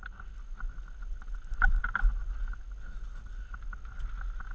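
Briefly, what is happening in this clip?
Mountain bike descending a rocky dirt singletrack: a constant low rumble of wind on the microphone, with frequent rattles and knocks as the bike runs over rocks and ruts.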